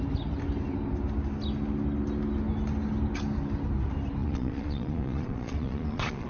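Steady low hum of motor traffic, with a few faint bird chirps and several light clicks.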